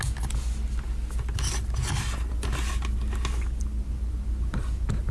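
Scattered small clicks and taps of multimeter test probes and their leads being handled and pressed against a power adapter's barrel plug, over a faint low steady hum.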